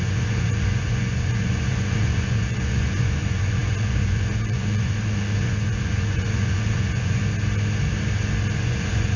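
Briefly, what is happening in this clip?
SeaRey amphibian's engine running steadily in flight, an unbroken drone with a strong low hum.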